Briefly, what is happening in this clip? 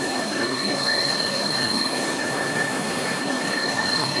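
Mori Seiki MV-45 vertical machining centre running, a steady mechanical hum with two high whining tones.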